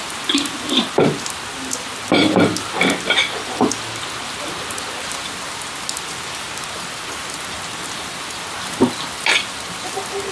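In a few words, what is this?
tableware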